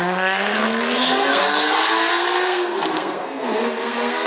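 Porsche 911's flat-six engine accelerating hard, its pitch climbing steadily, then dropping with an upshift about three and a half seconds in before climbing again.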